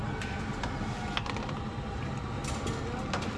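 A metal ladle stirring thick chickpea curry in a large aluminium pot, giving a few sharp knocks against the pot, over a steady low rumble.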